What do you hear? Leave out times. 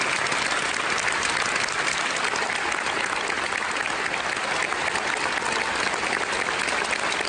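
Large audience applauding in a concert hall: many hands clapping in a dense, steady patter.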